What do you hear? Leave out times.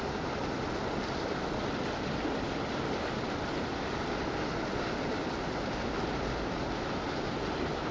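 Steady rush of turbulent river water churning white as it flows past, an even noise with no breaks.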